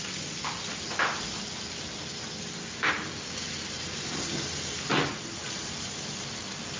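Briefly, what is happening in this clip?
Salmon steak sizzling as it fries in oil in a cast-iron skillet.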